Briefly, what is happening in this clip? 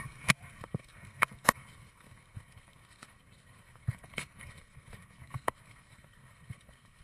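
Mountain bike ridden over rough dirt trail: a low rumble of tyres and frame with irregular clunks and rattles as it hits bumps.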